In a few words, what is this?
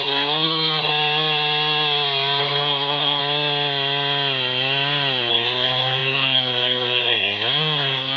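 chainsaw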